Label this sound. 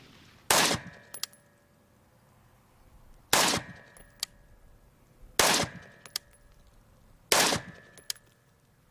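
rifle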